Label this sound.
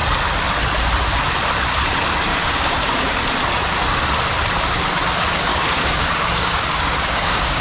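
running water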